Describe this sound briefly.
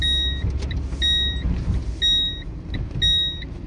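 Car seatbelt warning chime.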